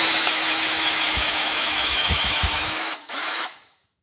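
Cordless drill running steadily with a larger bit, boring a shallow hole into a metal motorcycle handlebar. It stops about three seconds in, runs again briefly, then stops.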